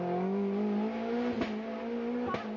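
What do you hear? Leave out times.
Renault Clio Williams rally car engine running.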